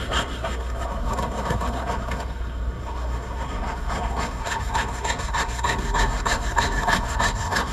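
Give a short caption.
Jeweller's piercing saw cutting sheet metal on a wooden bench pin.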